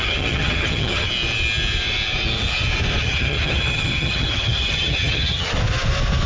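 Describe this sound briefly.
Angle grinder running steadily under load, grinding through the welded seams of a lighting ballast's steel case to split it open for the copper inside. Its pitch wavers as the disc is worked along the weld.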